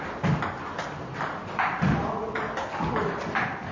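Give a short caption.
A table tennis rally.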